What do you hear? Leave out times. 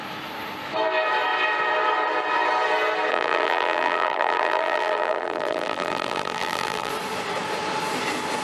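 Freight train's diesel locomotive horn: a short multi-note blast.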